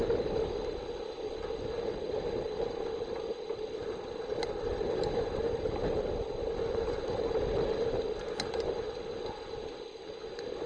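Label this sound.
rain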